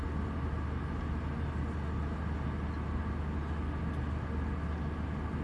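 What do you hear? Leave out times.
Steady cabin noise of an Airbus A320-family airliner in cruise flight: a deep, even roar from the jet engines and the air rushing past the fuselage, with a faint steady whine above it.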